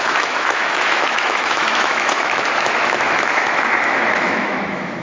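Audience applauding with many hands clapping, loud at first and fading away near the end.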